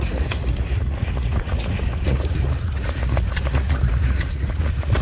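A team of Siberian huskies running in harness along a leaf-littered dirt trail: the patter of paws and the crackle of twigs and leaves, many irregular sharp clicks, over a steady low rumble of the rig moving along the trail.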